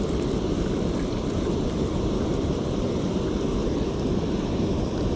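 Steady low rumble of water pouring over a concrete weir and churning below it.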